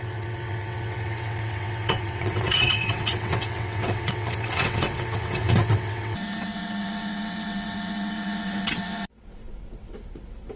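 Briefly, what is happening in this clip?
A parts-cleaning machine switches on with a steady mains hum and a wash of liquid, cleaning the breaker's metal parts. Two spells of metal clinking come from the parts in the wire basket.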